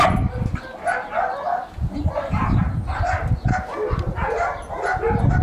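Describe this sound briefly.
Dog whining and yipping in short pitched bursts throughout.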